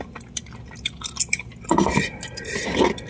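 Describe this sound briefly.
Close-up chewing of instant cup ramen noodles: wet mouth sounds and lip smacks, irregular.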